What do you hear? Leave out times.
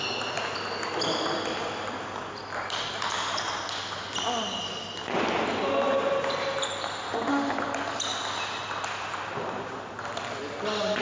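Table tennis ball being struck back and forth, short sharp clicks off the paddles and table in rallies, with people's voices in the background.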